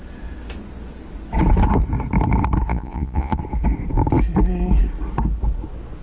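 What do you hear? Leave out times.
Camera and its microphone being handled and bumped.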